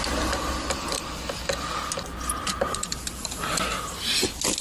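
Scattered light clicks and rattles of a hand tool and plastic trim being worked under a car's dashboard, over a faint low rumble.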